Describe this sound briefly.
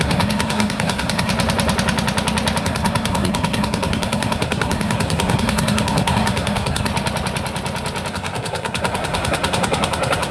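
Single-cylinder hot-bulb two-stroke tractor engine running with a rapid, even beat. It gets softer and louder a couple of times.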